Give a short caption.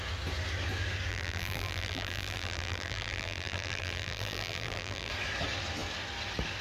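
Amtrak Southwest Chief's bi-level passenger cars rolling past as the train pulls out of the station.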